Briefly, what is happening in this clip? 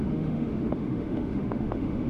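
Steady engine and road drone of a vehicle driving through snow, heard from inside the cab.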